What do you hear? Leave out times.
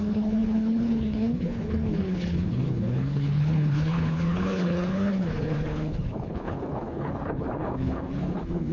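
Off-road competition vehicles' engines revving on a dirt course.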